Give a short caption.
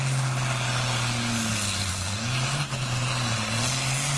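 Diesel pulling tractor running at full throttle as it drags a weight-transfer sled down the pulling track.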